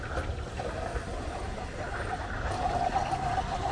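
Outdoor street background: a low, steady rumble of traffic with a thin, steady whining tone that grows louder in the second half.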